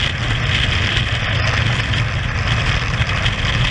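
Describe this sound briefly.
Loud, steady rush of freefall wind buffeting a skydiver's camera microphone.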